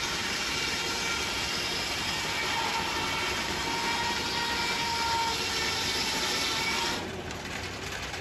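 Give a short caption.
Large circular sawmill blade sawing through a log on the carriage.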